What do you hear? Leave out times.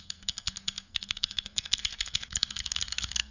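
Drop 63-key mechanical switch tester, its individual keyboard switches pressed rapidly one after another with the fingers: a fast, continuous run of key clicks and clacks, broken by a few short pauses.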